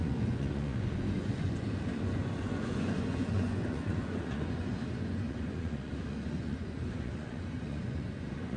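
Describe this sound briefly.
Double-stack intermodal freight cars rolling slowly past on a curve: a steady rumble of steel wheels on the rails.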